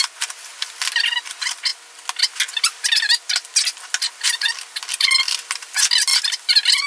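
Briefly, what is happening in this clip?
Fillet knife cutting and scraping through a mangrove snapper fillet on a plastic cutting board, as short clicks and scrapes. Behind it, repeated quick high chirping keeps going throughout.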